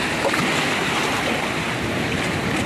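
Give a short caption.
Shallow seawater rushing and washing over rocks and pebbles at the shore.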